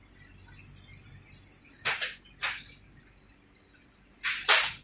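Folding metal footrest of a train seat knocking and rattling as a foot works it: a pair of short clatters about two seconds in, then a louder pair near the end.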